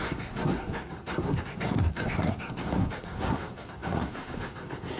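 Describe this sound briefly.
Wolf dog panting while it digs and tugs at the bed covers, with fabric rustling.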